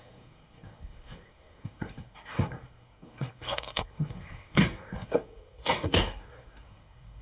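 Footsteps and knocks on laminate flooring, irregular short clicks, the loudest a knock about four and a half seconds in and a pair about five and a half seconds in.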